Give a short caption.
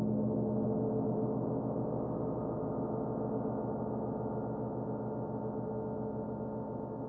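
Large hanging gongs, one a Paiste, played with soft mallets: a continuous swelling wash of many overlapping sustained tones.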